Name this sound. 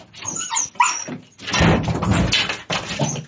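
dog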